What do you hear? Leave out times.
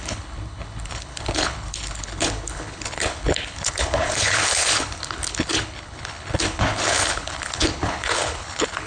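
Hands squeezing, stretching and pulling apart a large lump of glittery red slime with sequins mixed in. It gives irregular bouts of sticky crackling and tearing, with short pauses between.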